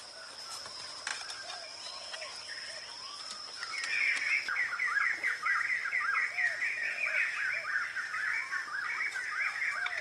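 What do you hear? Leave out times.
Outdoor nature ambience: a steady high-pitched insect drone, with three long bouts of fast chirping calls.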